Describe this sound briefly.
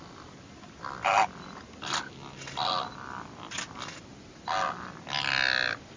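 Greater flamingos calling: a string of short honking calls.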